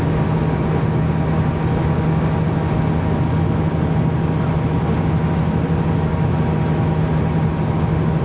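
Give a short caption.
Cabin noise of a Bombardier Q400 turboprop on approach with its landing gear down: the Pratt & Whitney PW150A engines and six-bladed propellers running steadily, a strong low hum over an even rushing noise.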